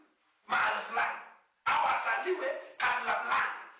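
A man preaching in a loud, shouting voice: three short phrases with brief pauses between them.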